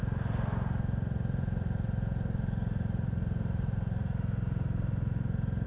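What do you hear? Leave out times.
Royal Enfield Classic 350 Reborn's single-cylinder engine running steadily through its stock exhaust.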